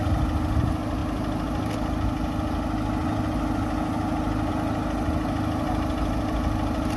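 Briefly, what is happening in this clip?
Off-road 4x4's engine idling steadily.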